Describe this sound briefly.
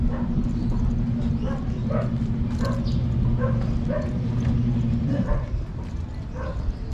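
Street ambience in a narrow alley: a steady low engine hum that fades out and comes back several times, with short voices and calls over it.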